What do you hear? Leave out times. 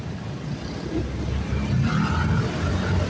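Motorcycle engine running steadily at cruising speed, with road and wind noise, heard from a moving motorcycle in traffic.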